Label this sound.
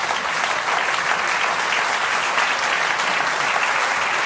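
applause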